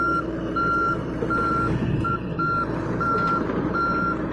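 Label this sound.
excavator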